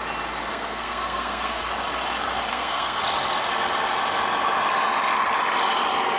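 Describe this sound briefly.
Radio-controlled scale model trucks driving.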